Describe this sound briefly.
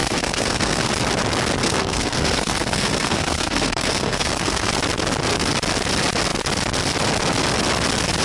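Bass boat running at speed across open water: a loud, steady rush of wind on the microphone mixed with the motor and the hull on the water.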